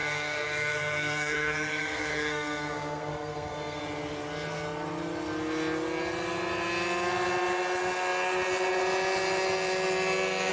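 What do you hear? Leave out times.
Radio-controlled model airplanes droning overhead.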